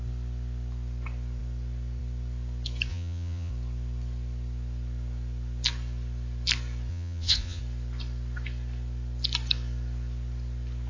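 Mouth sounds of someone eating soft steamed rice cake (baekseolgi): a few short, sharp wet clicks and lip smacks, three of them a little under a second apart about halfway through and a quick cluster near the end. A steady low hum runs underneath.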